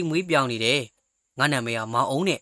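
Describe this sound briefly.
Only speech: a narrator reading a Burmese audiobook aloud, in short phrases with brief pauses between them.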